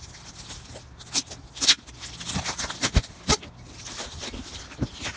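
Hands tearing open a cardboard box: irregular rips, rustles and knocks of cardboard and packing tape.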